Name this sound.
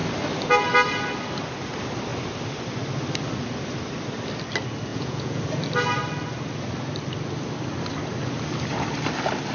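horn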